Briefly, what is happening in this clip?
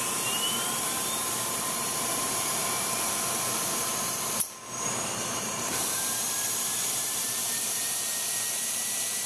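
Bryant high-speed spindle running on the test bench during its final run-off test.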